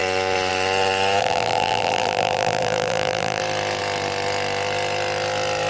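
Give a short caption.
Large 105 cc gasoline chainsaw with a 30-inch bar sawing through a log.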